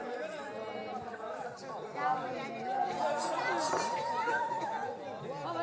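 Many voices talking at once, a mixed chatter of a gathered crowd with no single voice leading.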